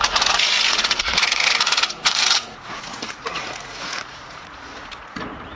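Cordless driver spinning lug nuts onto a trailer wheel's studs: a loud, fast rattling buzz in two runs over the first two and a half seconds. After that come quieter knocks and scrapes as the wheel and tyre are handled.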